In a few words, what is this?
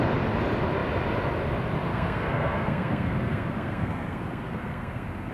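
jet airliner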